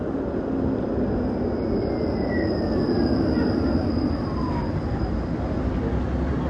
Sound effects > Vehicles
Tram sound
Tram arrival and departure sequences including door chimes and wheel squeal. Wet city acoustics with light rain and passing cars. Recorded at Sammonaukio (17:00-18:00) using iPhone 15 Pro onboard mics. No post-processing applied.
15, city, iPhone, light, mics, Pro, rain, Tram